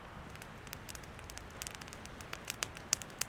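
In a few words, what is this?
crackling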